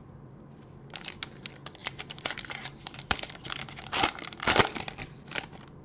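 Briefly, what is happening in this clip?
Foil wrapper of a Panini Prizm basketball card pack, crinkling and tearing as gloved hands open it. After a few faint clicks.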